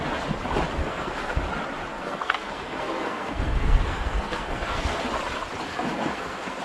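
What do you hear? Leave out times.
Wind blowing across the microphone over sea water washing against a small boat.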